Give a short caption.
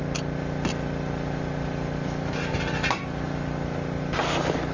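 Camp breakfast being made: metal pans, utensils and dishes clinking and knocking.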